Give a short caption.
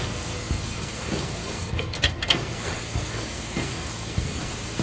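Harbor Freight air spray gun hissing steadily as it sprays paint.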